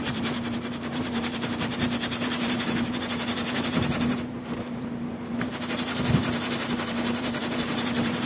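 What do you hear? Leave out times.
Colored pencil shading on paper.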